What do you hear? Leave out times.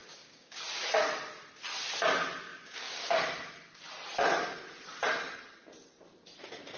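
Squeegee dragged through a water-soaked shag carpet, pushing dirty water out onto the tiles.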